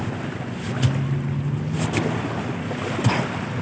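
Steady wind rushing over the microphone during push-ups. About a second in, a low, level hum of effort from the man is held for about a second, and a short sharp click comes a little past three seconds.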